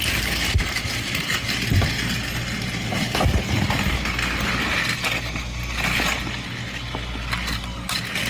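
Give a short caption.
Hard plastic clicks and rattles as a Plarail toy train and its blue plastic track are handled.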